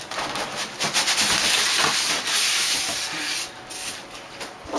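Corrugated cardboard carton being slid up off the white foam packing around a PC case, cardboard rubbing and scraping against the foam. Loud scraping for about three and a half seconds, then a quieter rustle near the end.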